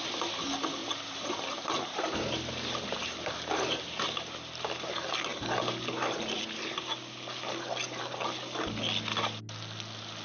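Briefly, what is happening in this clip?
Metal ladle stirring and scraping a thick curry paste frying in oil in a stainless steel pot: steady sizzling with frequent clinks and scrapes of the ladle against the pot.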